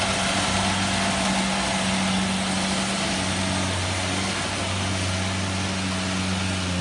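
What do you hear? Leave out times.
Kubota tracked combine harvester running while it cuts rice.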